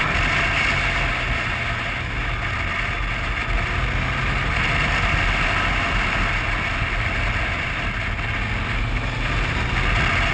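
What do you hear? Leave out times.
Wind rushing over a helmet-mounted camera on a moving BMW motorcycle, with the engine running underneath. The rush swells and eases several times.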